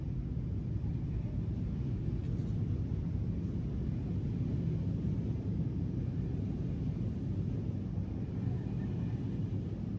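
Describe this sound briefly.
Passenger coaches of a departing electric-hauled train rolling past on the rails, a low rumble of wheels and bogies that grows as the train gathers speed, echoing in an underground station.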